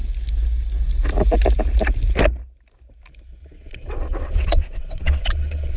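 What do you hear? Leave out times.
Underwater sound heard through a camera in its housing: a loud low rumble of moving water with scattered clicks and crackles.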